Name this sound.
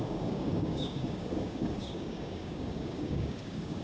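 thunder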